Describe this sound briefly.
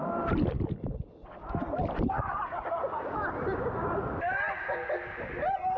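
Water rushing and splashing down a water slide as riders slide through it, with wordless shouts and voices over the splashing.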